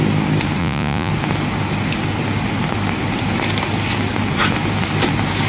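Steady hiss and low hum of an old film soundtrack, with scattered clicks and pops.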